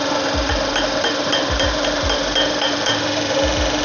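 Large DC forklift motor spinning a freshly fitted chain sprocket on its shaft, with a steady low hum and a row of light ticks, about four a second, that stop shortly before the end.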